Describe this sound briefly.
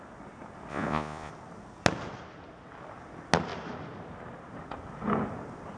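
Aerial firework shells bursting in a steady run.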